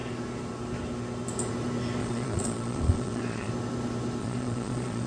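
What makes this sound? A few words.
computer mouse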